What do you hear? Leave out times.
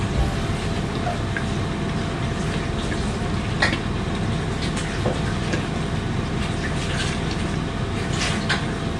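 Steady hiss of a kitchen with food cooking and a faint steady hum.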